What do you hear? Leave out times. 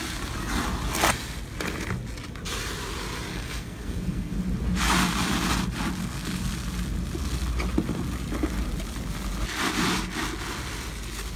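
Slime being stretched, squeezed and pressed by hand in plastic tubs, making a steady crackling hiss of small bubbles popping, with a few sharp pops. The slimes are fluffy cotton slime and bubbly foam slimes.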